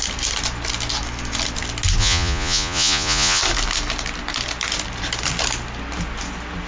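Foil wrapper of a Panini Legacy Football card pack being torn open and crinkled by hand: rustling with sharper crackles, dying down about five and a half seconds in.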